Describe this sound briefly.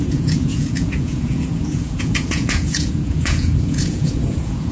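Wooden skewer pushed into a raw apple: a few faint, crisp crunchy clicks.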